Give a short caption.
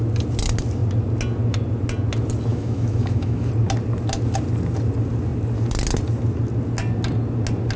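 Hand tools on engine bolts being torqued to 80 inch-pounds: about a dozen sharp metallic clicks and short ratcheting bursts at uneven intervals, the clicks of a click-type torque wrench and ratchet as each bolt is brought to spec, over a faint steady low hum.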